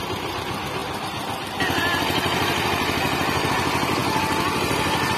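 Single-cylinder diesel engine of a two-wheel walking tractor running with a fast, even chugging. It gets louder about one and a half seconds in and holds at the higher level.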